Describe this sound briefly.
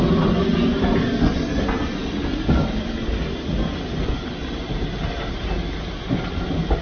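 Steam train of a GWR Hall-class locomotive and coaches pulling out, rumbling steadily as the carriages roll past with a few wheel clicks over the rail joints. The sound slowly fades as the locomotive draws away.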